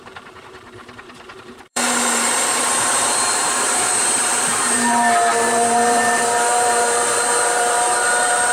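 Makita 2012NB portable thickness planer running and cutting a rough, weathered wooden slab: a loud, steady machine noise with a high whine. It comes in abruptly about two seconds in, after a quieter stretch.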